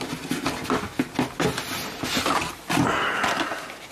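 Plastic blister-carded Hot Wheels cars being handled and pulled out of a cardboard shipping case, with rustling and several irregular sharp clicks and knocks.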